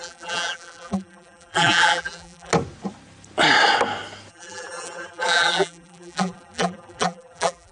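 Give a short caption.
Hammer tapping a nail into a wooden 2x6.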